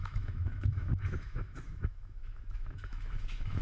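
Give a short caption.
Footsteps and gear rubbing against a body-worn camera as the wearer moves: a constant low rumble with many small knocks and rustles, louder stretches of rustle a few times.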